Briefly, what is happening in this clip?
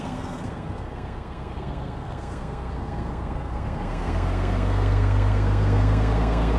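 Mercedes-Benz O-500M city bus engine, heard from inside the bus, pulling under load with a deep, raspy note from a holed exhaust.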